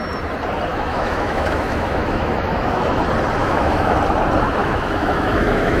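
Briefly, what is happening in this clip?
Steady city street traffic noise, with vehicles swelling past now and then.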